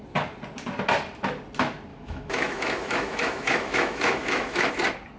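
Roidmi X30 VX cordless vacuum's rotating mop head working over a vinyl floor: a few irregular knocks, then a quick rhythmic scrubbing at about four strokes a second that stops shortly before the end.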